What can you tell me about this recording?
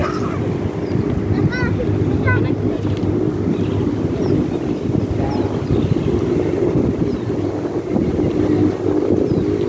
Soundscapes > Nature
Soundwalk into Parque Tomás Garrido (Villahermosa, Tabasco) / Caminata Sonora dentro del Parque Tomás Garrido (Villahermosa, Tabasco)
It captures the nature soundscape in Parque Tomás Garrido Villahermosa, Tabasco (Mexico). The recording features nature ambience in a park: zanates, birds, steps, voices from people, people walking and running. Captura el paisaje sonoro natural del Parque Tomás Garrido en Villahermosa, Tabasco. Se escuchan sonidos de zanates, pajaros, voces, pasos, gente caminando, aves y gente caminando y corriendo. Audio por Joaquín Avendaño
Mexico, soundwalk, environment, urbanenvironment, binaural, sounds, ambient, nature, latinamerica, archivosonoro, villahermosa, street, city, urbanexploration, Tabasco, park, students, birds, recording, soundscape, field-recording, urban